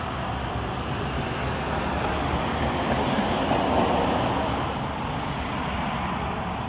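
Distant vehicle noise, a steady rumble that swells about three and a half seconds in as something passes and then fades.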